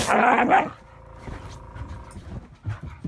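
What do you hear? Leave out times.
Husky barking and yowling in scattered outbursts.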